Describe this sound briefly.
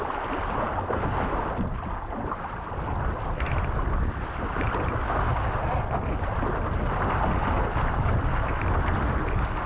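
Steady wind buffeting the microphone over rushing water, with no engine.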